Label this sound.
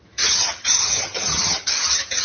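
spray can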